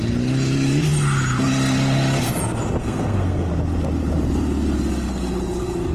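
Nissan 240SX (S13) drifting: the engine revs up and drops back several times in quick succession, with short high tyre screeches, then holds a lower, steadier note as the car slides through the turn.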